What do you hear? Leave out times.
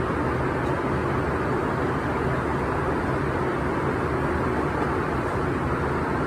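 Steady engine and airflow noise inside a jet's passenger cabin, a loud, even noise that holds without change.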